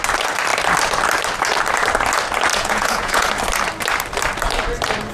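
Audience applauding, many hands clapping at once.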